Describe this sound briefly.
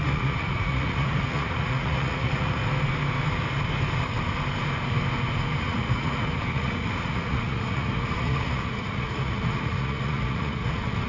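Heavy wind rush over a helmet-mounted camera on a Yamaha YZF-R6 sportbike at highway speed, with the bike's inline-four engine note underneath.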